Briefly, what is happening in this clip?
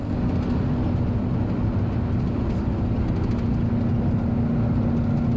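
Steady road and engine noise inside a moving passenger vehicle.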